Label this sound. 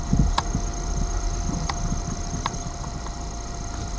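car engine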